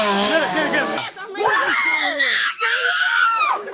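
Frightened people screaming and shrieking, with high-pitched, drawn-out cries in the second half and excited voices around them.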